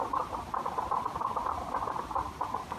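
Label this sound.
frog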